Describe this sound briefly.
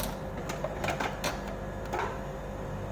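Plastic clicks, knocks and clatter as a white plastic citrus juicer and its parts are set down and handled on a counter.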